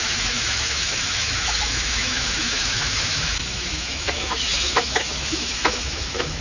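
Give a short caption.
Stuffed squid sizzling in hot oil in a frying pan, a steady hiss.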